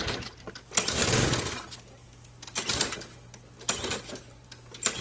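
Briggs & Stratton lawn mower engine being cranked by its recoil pull cord: five hard pulls about a second apart, each a short rattling whirr of the engine turning over. It does not catch and run, even with starter fluid.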